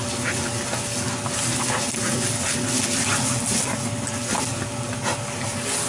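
Two Alaskan Malamutes playing and wrestling in long grass, with dog noises and scattered short rustles and knocks.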